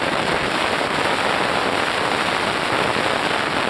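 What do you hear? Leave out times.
Steady, dense underwater crackling from reef snapping shrimp, a continuous fizz of tiny snaps.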